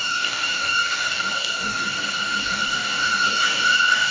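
DJI Avata FPV drone's ducted propellers running in flight: a steady high-pitched whine over a rushing hiss.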